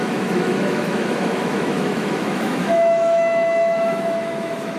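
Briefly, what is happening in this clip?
Lucknow Metro train standing at the platform with a steady mechanical hum.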